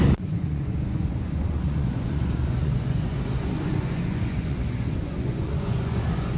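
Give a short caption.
Steady low rumble of road traffic.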